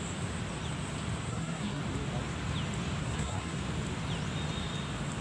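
Brief falling bird chirps, repeated about once a second, over a steady low outdoor rumble, with a faint steady high tone behind them.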